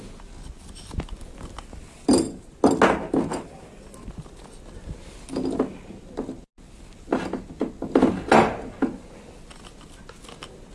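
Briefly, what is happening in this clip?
Pieces of dried fig being dropped and pressed by hand into small glass jars: irregular light knocks and clinks of fruit and jars against glass and the countertop.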